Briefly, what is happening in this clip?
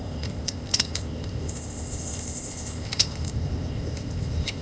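Small metal clicks and clinks of a 4 mm Allen wrench and a spanner wrench against a steel screw, nylock nut and bracket as the screw is tightened by hand, over a steady low background hum.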